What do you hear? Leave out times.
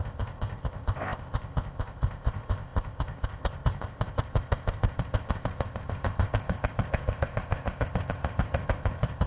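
Lanz Bulldog tractor's single-cylinder two-stroke hot-bulb engine running with a steady, even beat of exhaust pulses as the tractor drives slowly along.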